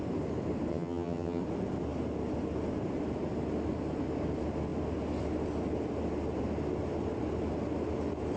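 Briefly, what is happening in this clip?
Saab 2000's Rolls-Royce AE 2100A turboprop engines and six-blade propellers running while the airliner taxis, heard inside the cabin as a steady low drone and hum.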